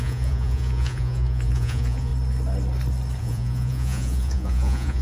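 Steady low drone of an engine running, unchanging throughout, with faint scattered clicks over it.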